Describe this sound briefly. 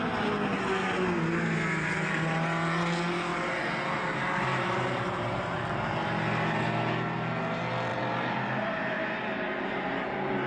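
Mini stock race cars' four-cylinder engines running together around a short oval. Several engines are heard at once.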